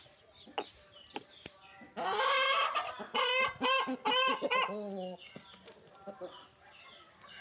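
Aseel rooster crowing: a loud opening note a little over one and a half seconds in, then a run of short broken notes, ending on a lower drawn-out note.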